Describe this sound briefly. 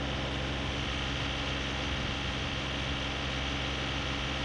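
John Deere 3038E compact tractor's three-cylinder diesel engine idling steadily.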